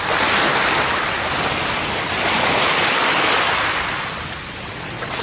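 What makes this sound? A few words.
ocean waves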